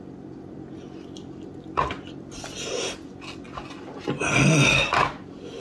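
A man breathing out hard with a loud, voiced, breathy groan about four seconds in, reacting to the burn of Blazin' hot wings; a sharp click comes about one and a half seconds in and another right as the groan ends.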